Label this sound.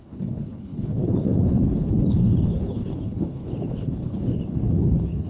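rumble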